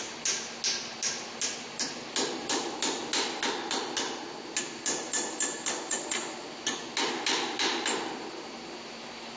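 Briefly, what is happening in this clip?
Steel hammer blows on steel.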